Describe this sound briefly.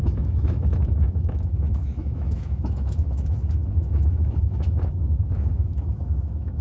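Car driving on a rough dirt trail, heard from inside the cabin: a steady low rumble from tyres and engine, with frequent knocks and rattles as the car bumps over the uneven ground.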